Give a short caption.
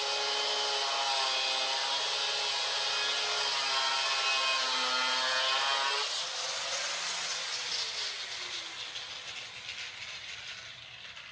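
Angle grinder cutting through steel all-thread rod.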